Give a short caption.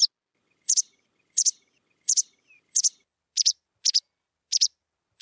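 White wagtail calling.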